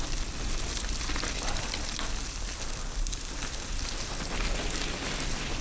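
Bicycle tyres rolling over a wet, muddy dirt track: a steady crackling hiss with scattered clicks and ticks.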